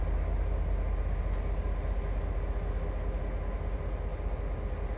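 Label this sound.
diesel locomotive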